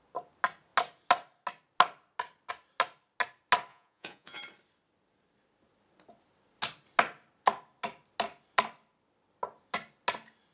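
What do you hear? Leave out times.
Claw hammer striking a pallet base board and its nails in fast runs of sharp blows.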